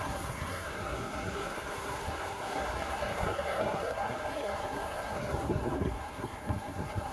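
Electric fat bike's motor whining, a steady multi-toned whine that drifts slowly in pitch, over a low rumble of the fat tyres rolling on hard sand and air rushing past. The rumble turns rougher for a moment about six seconds in.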